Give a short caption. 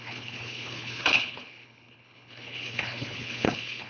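Mung bean sprouts and carrot sizzling in a nonstick pan as a wooden spatula stirs and scrapes them, sautéed to half-cooked.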